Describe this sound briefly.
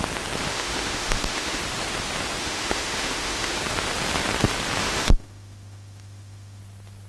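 Steady hiss and crackle of an old newsreel film soundtrack with no narration.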